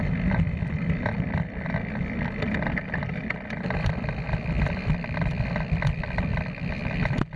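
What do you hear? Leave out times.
Mountain bike running fast down a dirt singletrack: steady tyre and wind rumble on the bike-mounted microphone, broken by constant small clatters and knocks as the bike rattles over bumps and roots.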